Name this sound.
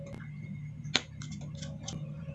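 laptop repair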